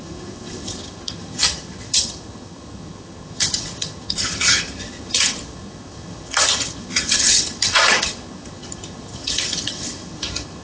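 Handling of a brown kraft-paper string-tie envelope: the string is unwound, the flap opened, and a photograph slid out. This gives a run of short, crisp paper rustles and scrapes, the loudest about two-thirds of the way through.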